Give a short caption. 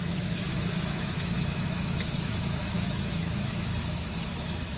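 Steady low rumble with a faint thin high tone above it.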